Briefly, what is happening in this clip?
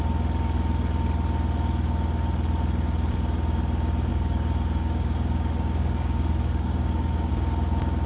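Hotpoint NSWR843C front-loading washing machine spinning at a constant speed: a steady low hum with a steady whine above it.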